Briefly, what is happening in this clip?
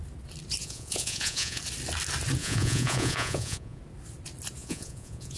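Hands snapping and crumbling dry, dyed powder blocks: sharp crunchy snaps scattered through a steady gritty crumbling and the hiss of sifting powder, broken by a few short pauses.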